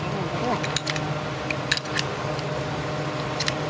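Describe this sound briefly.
Steel sleeves clinking against each other and the metal of a cycloidal pinwheel reducer as they are set into its pin holes, a scatter of short sharp metal clicks over a steady hum.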